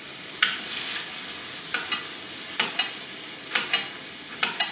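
Butter frying around scallops in a skillet, a steady sizzle, with a spoon scraping and tapping the pan roughly once a second as the hot brown butter is basted over them.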